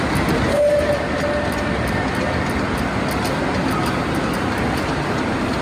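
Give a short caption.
Steady hubbub of a large exhibition hall: large-scale model trains rolling along the track and the noise of the crowd.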